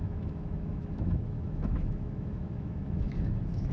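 Aston Martin DBX's twin-turbo V8 and road noise heard from inside the cabin: a steady low drone while driving slowly.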